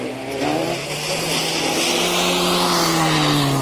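A car's engine coming closer at speed and passing near the end, its note rising gently and then easing off over a swelling hiss of road noise.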